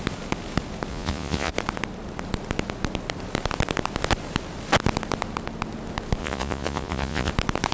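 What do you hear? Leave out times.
Steady static hiss riddled with many sharp clicks and pops in dense clusters, the signal noise of an analog FPV video link recorded at the receiver, with a faint low hum underneath.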